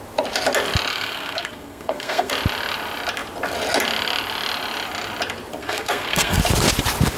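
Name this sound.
welder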